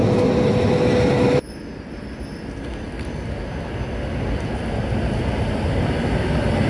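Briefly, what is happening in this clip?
Train running noise: a steady whine over a rumble.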